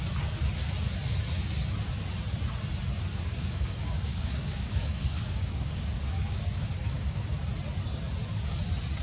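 Insect chorus in forest: a steady high-pitched trill that swells in short pulses every few seconds, over a steady low rumble, with a brief sharp click right at the start.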